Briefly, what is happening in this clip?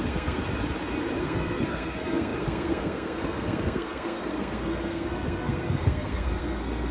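Alstom Citadis 302 tram at a platform.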